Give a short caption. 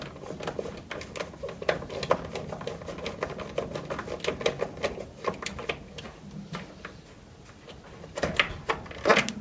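Scattered small clicks, taps and rustles of hands fitting a new draft inducer blower onto a gas furnace, its plastic housing and metal mounting parts knocking against each other.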